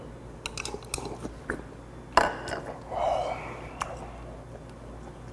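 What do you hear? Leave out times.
A person eating at the table: sipping broth from a bowl and chewing, with several sharp clicks of chopsticks and bowl against tableware.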